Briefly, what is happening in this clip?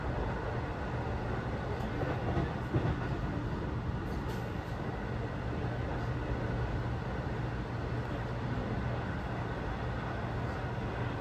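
Athens Metro Line 3 electric train running steadily at speed, heard from inside the carriage: an even rumble of wheels on rail under a low hum.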